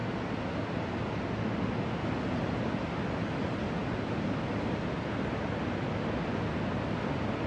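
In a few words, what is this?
ocean surf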